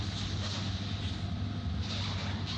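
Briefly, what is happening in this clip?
Steady low mechanical hum of a room's ventilation, with scattered light clicks and knocks.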